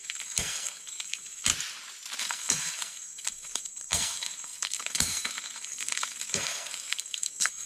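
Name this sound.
machete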